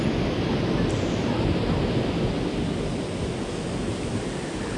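Steady rushing of moving water, an even wash of noise that stays loud throughout.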